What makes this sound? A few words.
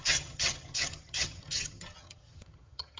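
ratchet wrench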